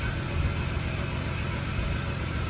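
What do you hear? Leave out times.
Steady low background rumble, with a few soft low thumps.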